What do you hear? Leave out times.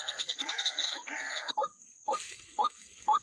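White-breasted waterhen calling.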